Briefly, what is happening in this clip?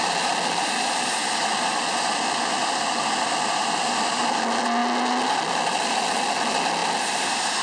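Mirage 2000D's SNECMA M53-P2 turbofan running steadily at ground idle: a loud, even jet hiss and whine.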